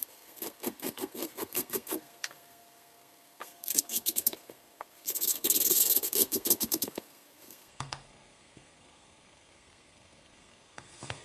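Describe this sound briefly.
Hand file rasping across the edge of a small cut metal plate to take off the burrs, in bursts of quick back-and-forth strokes with short pauses.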